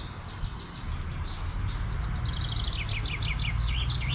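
A songbird singing: a quick run of chirping notes that speeds up and drops in pitch, ending in a short flourish, after a single chirp at the start. A steady low rumble runs underneath.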